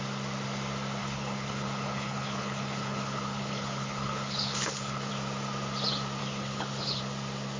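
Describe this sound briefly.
Steady low hum of a running motor or engine.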